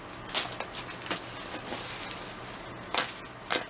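Clear plastic bags and air-cushion packing crinkling and crackling as they are handled, with about five sharp crackles spread over four seconds.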